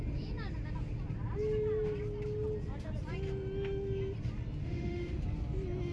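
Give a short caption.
Running noise of the Vande Bharat Express electric train set heard from inside the coach.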